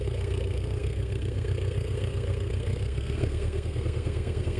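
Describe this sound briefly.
Stampe SV.4 biplane's engine and propeller running steadily as it taxis on grass.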